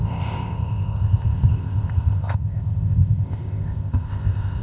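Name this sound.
road traffic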